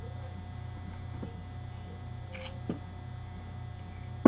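Steady low electrical mains hum picked up by the recording, with a faint click about three seconds in and a single loud thump near the end.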